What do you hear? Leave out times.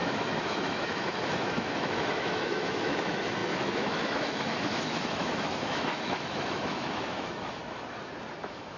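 Freight train cars rolling past close by: the steady rumble and clatter of steel wheels on the rails, with a faint high ring.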